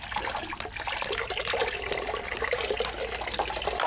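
Water trickling and splashing steadily from a small garden fountain. About four seconds in there is one short, loud clack.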